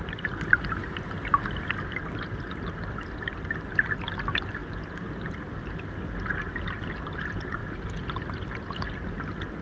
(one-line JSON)
{"title": "Štadviliai, Lithuania, small dam underwater", "date": "2020-07-11 15:40:00", "description": "water falls sfom the small dam and turns the wheel of the mill. hydrophone just several metres away from the dam", "latitude": "55.73", "longitude": "26.20", "altitude": "142", "timezone": "Europe/Vilnius"}